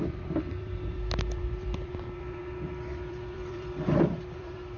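Light handling noise as multimeter test probes and leads are picked up and moved over a laptop motherboard: a few sharp clicks and a short rustle about four seconds in, over a steady electrical hum.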